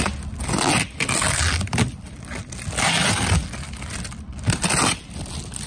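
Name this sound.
plastic wrapping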